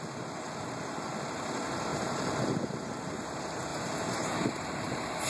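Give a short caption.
Fire truck's engine running steadily while it pumps water into the hose lines connected to its pump panel.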